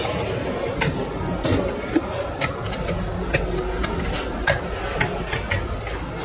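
Irregular small clicks and taps of a thin metal pry tool and fingers on a plastic speaker housing as the silicone-rimmed passive radiator is prised out and lifted free: about ten sharp clicks, the loudest a little under two seconds in.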